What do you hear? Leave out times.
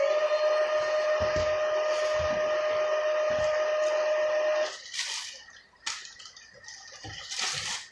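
A machine running with a steady whir and one steady tone.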